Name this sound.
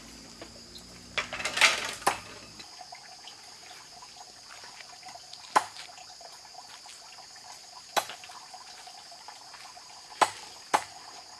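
kitchen work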